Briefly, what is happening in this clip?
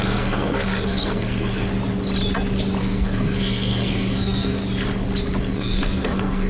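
Steady low hum of an electric bow-mount trolling motor pushing a bass boat slowly along, with a few light knocks and a bird's short, high, falling chirps repeating over it.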